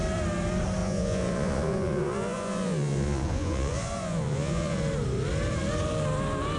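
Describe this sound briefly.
5-inch FPV racing quadcopter's 2306 2400kv brushless motors and tri-blade props whining, the pitch rising and falling again and again as the throttle is worked, with wind rushing past the onboard camera.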